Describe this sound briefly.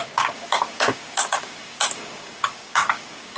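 Typing on a computer keyboard in a few quick bursts, with scattered single clicks between them.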